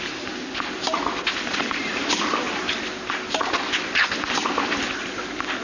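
Tennis ball struck by racquets and bouncing during a rally: sharp, irregular knocks every half second to a second, over a low crowd murmur.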